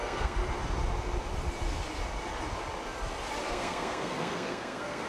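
The JR East E001 series Train Suite Shiki-shima passing a station platform at speed: a steady rush of wheels on rail and moving air, with a heavier low rumble and wheel clatter in the first couple of seconds.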